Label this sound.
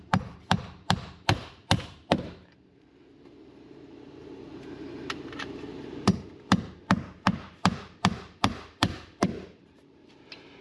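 hammer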